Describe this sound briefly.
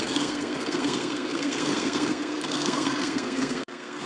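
Countertop blender motor running at a steady speed, pulverizing a jar of hot cooked tomato barbecue-sauce mixture.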